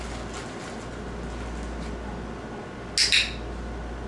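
A training clicker clicked about three seconds in: a sharp, loud double click, press and release, marking the puppy's behaviour for a food reward. A low steady hum runs under it.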